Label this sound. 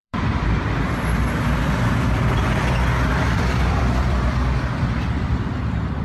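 traffic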